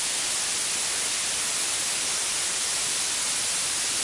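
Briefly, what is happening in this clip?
Television static: a steady hiss of white noise, brightest in the high end, with no change in level.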